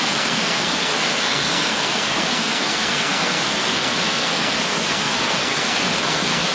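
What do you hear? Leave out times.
Minoo Falls, a tall waterfall, pouring into its plunge pool: a steady, even rush of falling water, bright and hissy, with little deep rumble.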